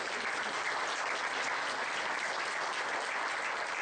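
Applause from a small audience and council members in a hall: dense, steady clapping that breaks out suddenly at the start and keeps going.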